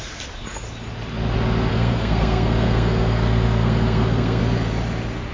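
A train's steady low mechanical hum, swelling about one and a half seconds in, holding steady, then cutting off suddenly near the end.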